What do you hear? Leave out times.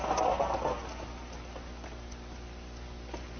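Crowd applause dying away into scattered, isolated hand claps.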